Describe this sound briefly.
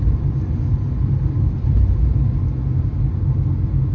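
Low road and engine rumble inside a moving car, fading away as the car slows to a stop.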